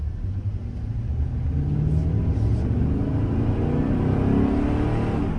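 GMC Sierra 1500's 4.8-litre Vortec V8 accelerating under throttle, heard from inside the cab. The engine note climbs steadily in pitch and loudness from about one and a half seconds in, pulling without a downshift, then eases off near the end.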